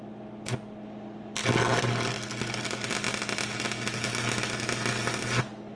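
Electric arc welding on steel: a couple of brief tack welds near the start, then a continuous crackling weld for about four seconds that stops abruptly.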